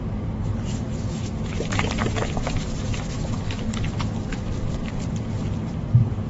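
A bottle of Blitz Silver Care Polish being handled and shaken in a gloved hand: faint, irregular small taps and rustles for a few seconds, then a soft low thump near the end.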